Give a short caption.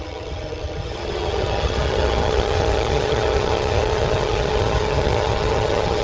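VEVOR diesel heater's blower fan motor, driven by a custom ESP32 PWM controller, speeding up.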